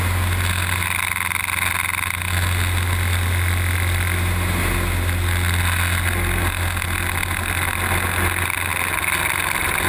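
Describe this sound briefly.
Light aerobatic plane's piston engine and propeller droning steadily, heard from inside the cockpit. A hissing rush of air swells and fades several times during the manoeuvres.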